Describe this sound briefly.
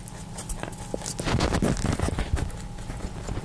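Rabbit chewing a piece of carrot, its teeth making runs of crisp, quick crunching clicks.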